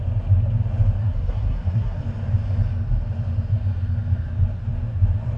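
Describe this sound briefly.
Car engine and tyre noise, a steady low rumble that eases down in loudness as the car slows from its autocross run to a crawl.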